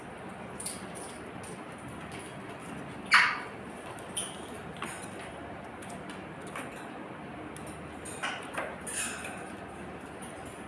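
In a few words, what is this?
lory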